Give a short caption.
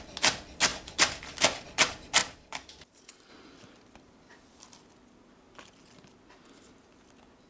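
Chef's knife chopping cos lettuce on a wooden cutting board: crisp crunching and rustling of the leaves.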